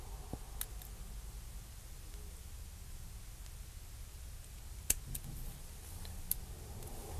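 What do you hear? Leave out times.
A few faint, sharp clicks of small jewelry pliers on a thin wire loop and beads as the loop is worked closed, over quiet room tone.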